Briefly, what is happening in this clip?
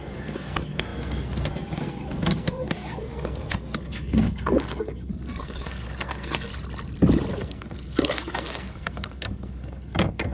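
A hooked striped bass splashing and thrashing at the water's surface beside a kayak as it is brought to the net, with irregular sharp splashes and knocks of the landing net and gear.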